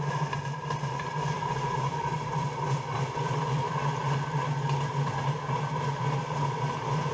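A pedal-powered rail trolley rolling along the track, its steel wheels on the rails making a steady rumble with a constant higher tone above it.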